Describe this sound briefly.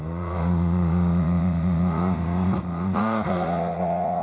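BMW E36 Compact rally car's engine held at raised revs with blips and a few sharp cracks at the stage start.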